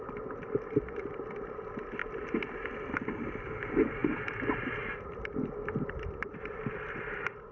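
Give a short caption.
Underwater ambience picked up by a camera in its waterproof housing: a steady motor drone carried through the water, with many scattered small crackling clicks.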